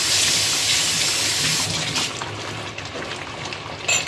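Steady rush of running water, like a kitchen tap, that stops about two seconds in, leaving faint small clicks.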